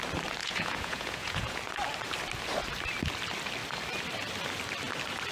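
Steady rain falling, a soft even hiss broken by irregular sharp taps of drops, the loudest about two and three seconds in.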